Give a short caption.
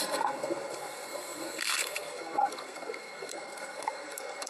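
Scuba diver breathing through a regulator underwater.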